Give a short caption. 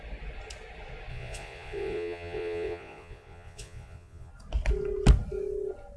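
Australian telephone ringback tone.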